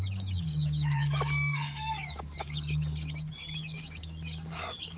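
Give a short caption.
A brood of young chicks peeping continuously while they peck at feed, with occasional clucks from the mother hen beside them.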